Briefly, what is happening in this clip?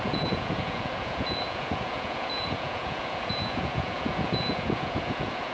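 GE window air conditioner running in cool mode with its fan blowing steadily.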